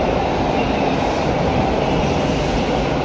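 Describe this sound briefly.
Toronto Transit Commission T1 subway trains moving along a station platform: a loud, steady rumble of steel wheels on the track.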